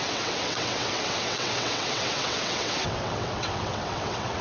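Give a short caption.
Hand grease gun being worked on a grease fitting at a front-end loader arm's pivot: scattered clicks and handling sounds over a steady background hiss.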